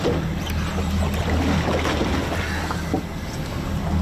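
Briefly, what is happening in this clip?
Boat engine running with a steady low hum.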